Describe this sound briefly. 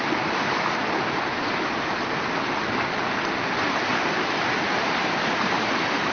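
A fast-flowing stream rushing steadily, an even hiss of moving water that does not let up.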